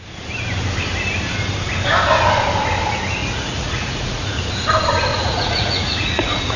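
Wild turkey gobbling faintly in the distance, twice: once about one and a half seconds in and again about four and a half seconds in.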